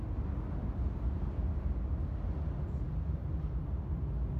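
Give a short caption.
Steady low outdoor rumble with no distinct events, strongest in the bass and unchanging throughout.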